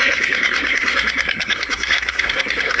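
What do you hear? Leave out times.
Small electric motor of a miniature model chaff cutter running steadily with a high whine, driving its flywheel cutter as grass is fed in.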